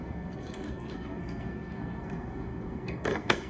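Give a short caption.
Milk pouring from a plastic jug into a glass over ice cubes.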